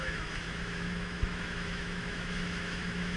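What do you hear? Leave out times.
Motorboat engine running at a steady pitch while the boat is under way, under a steady hiss of wind and rushing water.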